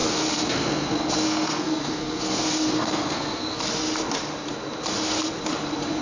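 Automatic double-sided labeling machine running: a steady hum and a faint high whine, with a short hissing swish about once a second and light clicks.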